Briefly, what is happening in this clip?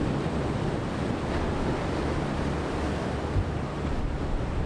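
Choppy sea and surf washing in the inlet, with wind buffeting the microphone. Underneath, a passing boat's engine makes a steady low hum.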